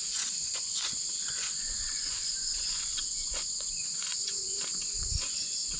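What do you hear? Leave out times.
Steady high-pitched insect chorus, with scattered light clicks and a few soft low thumps.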